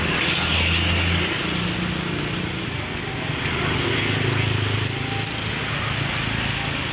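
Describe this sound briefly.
Bánh xèo batter sizzling in a hot oiled wok as it is ladled in and spread around the pan, a steady hiss over a low rumble.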